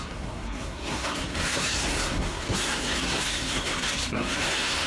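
Paper napkin rustling and crinkling as hands are wiped with it, coming and going from about a second in, after a light click at the start.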